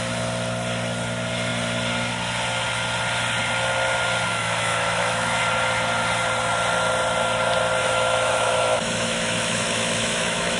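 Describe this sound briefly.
Stihl BR 600 backpack blower running steadily at working speed while blowing hay down a slope.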